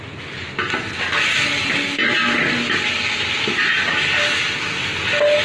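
A utensil scraping and clinking in a metal cooking pot as the steamed chicken roast is handled, with hot oil sizzling. It starts about a second in, with sharp metal clinks around two seconds and again near the end.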